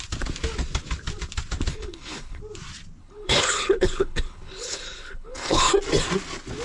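A person coughing twice, about three and a half seconds in and again about five and a half seconds in, after a quick run of light taps.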